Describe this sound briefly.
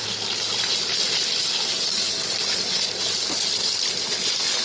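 Garden hose spraying a steady jet of water onto a bison's thick, wet coat, a continuous hissing gush with splashing.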